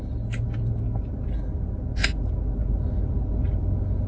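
Steady low hum and rumble of a car at rest, heard from inside the cabin, with a couple of faint clicks.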